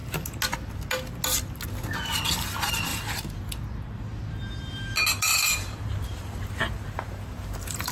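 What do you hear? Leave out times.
A metal spoon scraping and clinking against a stainless steel pot as a thick paste is stirred, with knocks of a stone pestle in a granite mortar. Irregular clicks and scrapes, with a few sharper knocks.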